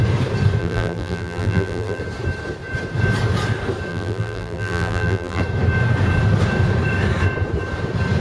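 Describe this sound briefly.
Double-stack intermodal container cars of a freight train rolling past, steel wheels rumbling and clacking on the rails.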